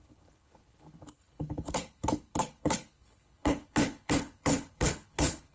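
Claw hammer driving a small 1¼-inch nail into a wooden beehive frame: four sharp strikes about one and a half seconds in, a short pause, then seven more at a steady pace of about three a second.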